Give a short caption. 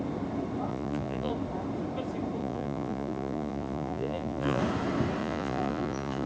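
JR 205-500 series electric commuter train standing at the platform with a steady hum.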